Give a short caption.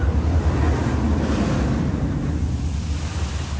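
Wind buffeting the microphone.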